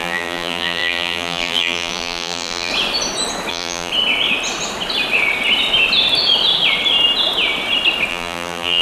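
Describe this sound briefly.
Many small birds chirping and chattering, their short high calls overlapping without a break, over a steady background hiss.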